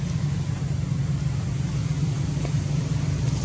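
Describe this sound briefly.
An engine running steadily with a low hum that grows slowly louder, and a few faint clicks over it.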